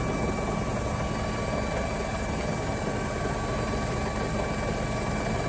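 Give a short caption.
Helicopter engines and rotor running steadily, heard from inside the cabin: a loud, unbroken rushing noise with steady whining tones over a low hum.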